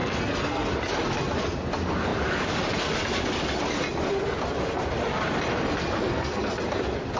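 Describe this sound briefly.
Loaded freight train of hopper cars carrying stone rolling past close by. Its steel wheels rumble and clatter steadily over the rail.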